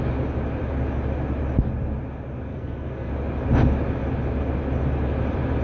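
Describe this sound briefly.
Steady low drone of a NABI 416.15 40-foot diesel transit bus heard from inside the cabin while under way, with engine, drivetrain and road noise.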